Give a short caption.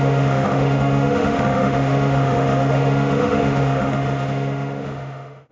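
Fire pump engine running steadily at a constant speed while water is drawn through a floating suction strainer.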